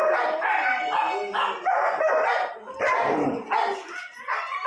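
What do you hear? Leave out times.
Several kennelled dogs barking at once: a dense run of overlapping barks that breaks off briefly a few times.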